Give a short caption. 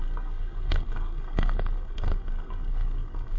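Muffled rumble and wind buffeting picked up inside an action camera's waterproof case mounted on a moving bicycle, with frequent knocks and rattles as the mount jolts over bumps.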